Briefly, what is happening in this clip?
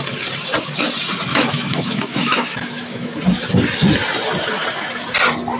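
Metal spatula clacking and scraping against a metal wok while stir-frying.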